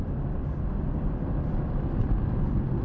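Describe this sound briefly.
Car road and engine noise as picked up by a dashcam.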